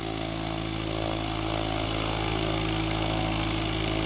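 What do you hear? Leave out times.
Diamond DA40 single-engine light aircraft's piston engine and propeller running at low taxi power.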